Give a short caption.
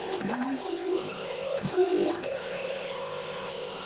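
Car engine recorded inside the cabin and played back sped up, so it sounds high and racy. The pitch climbs under acceleration and drops sharply at each gear change, several times over, and falls away as the car slows between bursts.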